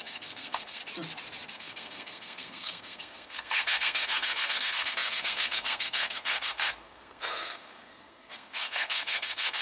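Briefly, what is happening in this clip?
Sandpaper rubbed by hand over a primed plastic motorcycle fairing panel in rapid, even back-and-forth strokes. It is light flatting of the primer to sand off a black guide coat and key the surface for paint.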